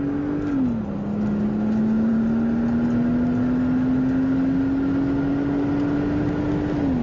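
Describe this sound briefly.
Car engine accelerating hard at full throttle through the gears.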